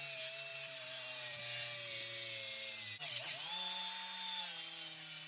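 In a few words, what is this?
circular saw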